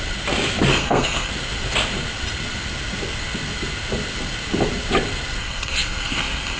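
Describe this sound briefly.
Scattered light clicks and knocks of a grease-packed half CV joint cup being handled and turned by hand on an engine's drive end.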